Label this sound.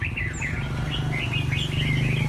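bird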